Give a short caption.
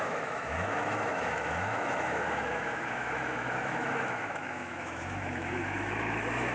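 An off-road 4x4's engine revs up in several quick bursts as it climbs a grassy slope.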